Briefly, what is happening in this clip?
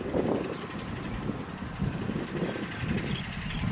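Small bells tinkling and jingling irregularly, in light scattered clusters, over an uneven low background noise.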